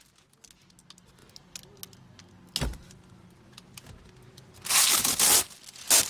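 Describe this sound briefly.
Clear plastic film being peeled off a car dashboard and crumpled, crinkling and crackling in repeated bursts with short pauses between.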